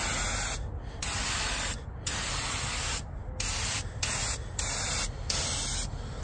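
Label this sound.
spray paint can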